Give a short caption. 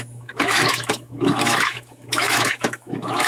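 Electrolux LDD16 16 kg top-load washing machine agitating a load at medium water level.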